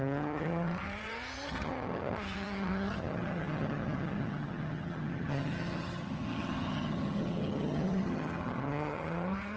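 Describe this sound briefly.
A procession of sports cars accelerating past one after another, their engines revving up in repeated climbs broken by gear changes, each note dropping in pitch as a car goes by. The first to pass is a Porsche 911.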